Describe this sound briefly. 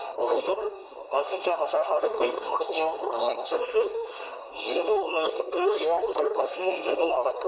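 Only speech: a man talking continuously into a handheld microphone.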